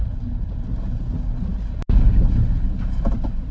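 Steady low road and engine rumble of a car heard from inside the cabin while driving. It drops out for an instant a little past halfway, then carries on slightly louder.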